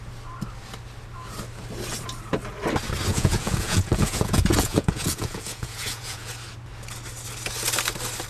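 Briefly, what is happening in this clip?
Bedding and gear handled in a small camper cabin: fabric rustling and rubbing, with scrapes and a few sharp knocks, over a steady low hum.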